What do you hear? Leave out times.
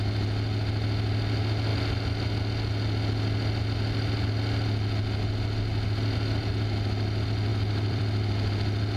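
Off-road race car's engine idling steadily while the car sits stationary, heard from a camera mounted on the car, with a strong constant low hum and no revving.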